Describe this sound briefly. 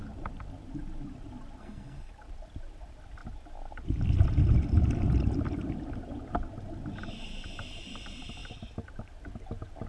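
Scuba diver breathing through a regulator.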